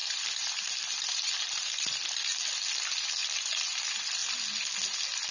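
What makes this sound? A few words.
frying onions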